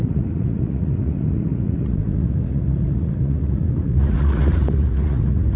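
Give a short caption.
Steady, loud low rumble of a vehicle in motion.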